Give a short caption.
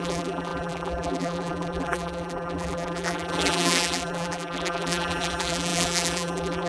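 Ocean surf breaking and washing over shoreline rocks, several waves surging in turn.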